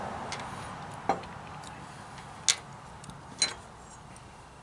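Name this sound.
vehicle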